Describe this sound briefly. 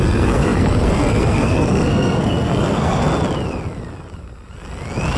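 Powerfun 70 mm, 12-blade electric ducted fan spooling up under throttle.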